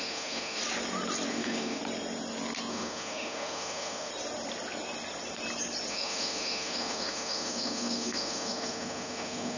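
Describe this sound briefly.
Steady high-pitched insect chorus.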